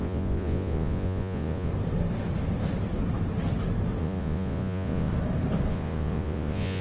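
Tatra T3 tram running along the line, a steady low rumble of wheels on rails and running gear with a faint hum, heard from aboard the car. A short hiss comes near the end.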